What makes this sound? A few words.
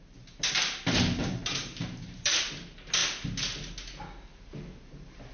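handled objects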